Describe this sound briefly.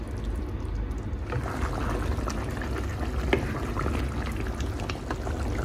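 Thick stew simmering in a pot with a crackly bubbling.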